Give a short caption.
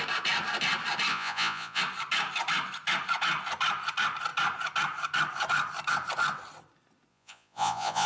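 Jeweler's piercing saw cutting through round metal rod stock held in a saw vise.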